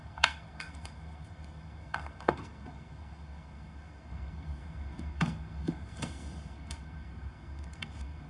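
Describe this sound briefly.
Toiletry bottles and jars being handled on a tabletop and in a drawer: light clicks and knocks of plastic and glass containers picked up and set down.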